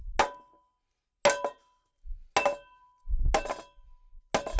Sound effects > Objects / House appliances
Clang audio
I banged on metal for bit to get different sounds sorry if there's any problems